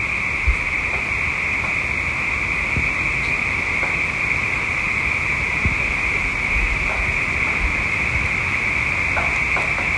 Soundscapes > Nature
Sound of frogs in the night